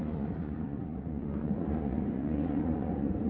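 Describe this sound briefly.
F-22 Raptor's twin Pratt & Whitney F119 turbofan engines as the jet flies overhead.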